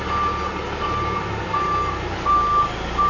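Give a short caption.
Diesel dump truck backing up.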